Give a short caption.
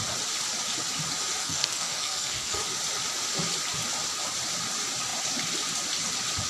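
Steady hiss of background noise, with faint soft chewing and mouth sounds and occasional light clicks of fingers mixing rice and pumpkin curry on a steel plate.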